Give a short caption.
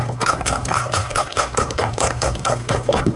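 A fork beating eggs in a glass baking dish.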